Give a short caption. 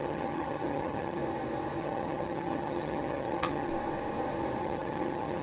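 Steady, even machine-like hum with a few faint held tones, broken by two faint clicks.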